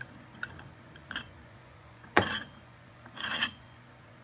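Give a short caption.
Handling sounds of a small tire and its metal wheel rim being worked onto the threaded rod of a mini tire changer.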